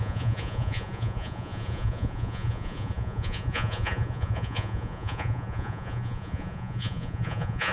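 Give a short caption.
Torque wrench and ratchet clicking as exhaust manifold nuts are tightened to spec.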